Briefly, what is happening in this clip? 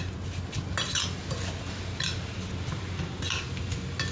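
Metal spoon stirring cucumber salad in a glass bowl, with irregular sharp clinks of spoon against glass, and further clinks as the salad is scraped out onto a plate. A steady low hum runs underneath.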